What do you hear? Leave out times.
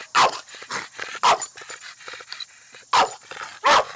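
A boxer dog barking hard and repeatedly: about nine loud, sharp barks, irregularly spaced, some coming in quick pairs.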